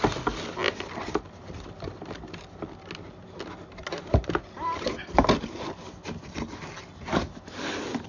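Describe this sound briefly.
Packaging handling noise: rustling plastic and cardboard with scattered light knocks, as a boxed refrigerant manifold gauge set is moved and its box lid is closed.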